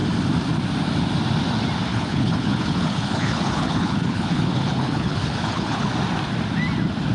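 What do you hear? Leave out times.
Steady wind rumbling on the camera microphone, mixed with the wash of the sea at the shore.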